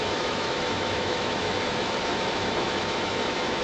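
Steady hiss with a faint steady hum tone, unchanging throughout: the background noise of the recording, with no distinct event.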